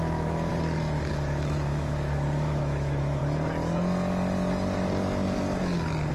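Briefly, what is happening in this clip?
ATV engine running under way, heard from the rider's seat, its note falling and rising again and again as the throttle is eased off and opened on a dirt trail.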